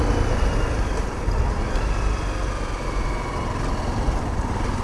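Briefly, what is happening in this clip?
Honda CRF250L single-cylinder motorcycle engine running with wind rush on a helmet-mounted microphone, its note falling as the bike slows. It settles into a steady, evenly pulsing low run as the bike rolls slowly and stops.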